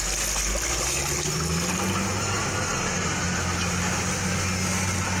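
An engine running steadily with a low hum, its pitch rising a little over the first two seconds and then holding.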